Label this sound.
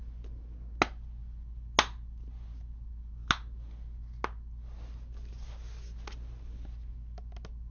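shampoo bottle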